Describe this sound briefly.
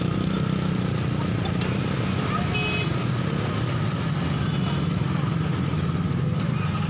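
A steady low rumble, like engines or road traffic, runs throughout with indistinct voices of people talking under it.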